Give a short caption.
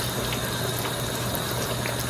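Oxtail boiling in water in a large stainless-steel stockpot: a faint, steady bubbling.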